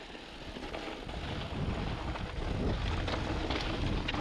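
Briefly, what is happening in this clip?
Canyon Spectral AL 6.0 full-suspension mountain bike riding down a rocky, dusty trail: wind rushing over the chest-mounted camera's microphone, tyres crunching over loose stones and the bike rattling.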